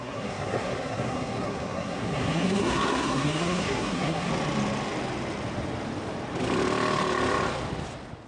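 Vehicle engine and street traffic noise, with an engine note rising and falling in the middle and a louder stretch near the end. It cuts off abruptly just before the end.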